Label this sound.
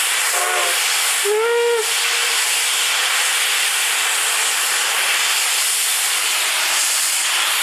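steam locomotive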